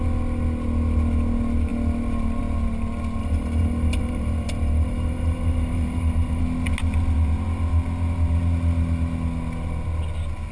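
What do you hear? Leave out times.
An off-road 4x4's engine working hard under load while climbing and crossing soft sand dunes.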